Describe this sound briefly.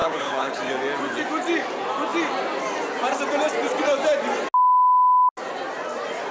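Many people talking at once in a crowd, a steady babble of voices.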